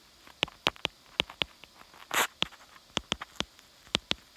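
Stylus tapping and scratching on a tablet's glass screen while handwriting: an irregular run of sharp ticks, about three or four a second, with a longer scratch of a stroke about two and a half seconds in.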